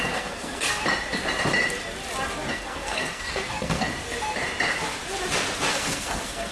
MAXIMA, Gėlių g., Ringaudai, Lithuania - Maxima mall interior
Recording of "Maxima" mall interior. Busy day with a lot of people shopping. Recorded with ZOOM H5.